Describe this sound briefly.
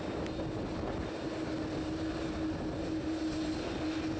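Airbus A300-600ST Beluga's two General Electric CF6-80C2 turbofan engines running at taxi power as the aircraft rolls past after landing.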